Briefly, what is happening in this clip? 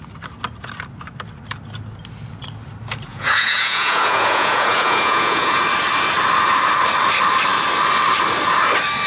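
A handheld electric power tool being used to clean dirt out of a sliding-gate motor, its motor running with a steady high whine.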